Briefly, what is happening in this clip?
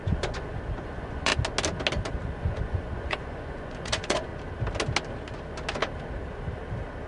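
Large raindrops hitting the car's windshield and body in scattered, irregular taps, heard from inside the cabin over a gusty low rumble of storm wind around the vehicle.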